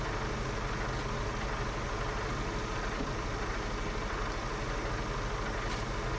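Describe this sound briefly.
A truck's diesel engine idling with a steady low hum during refuelling.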